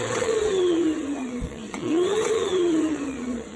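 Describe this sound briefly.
Bissell bagless upright vacuum cleaner running on a shag rug.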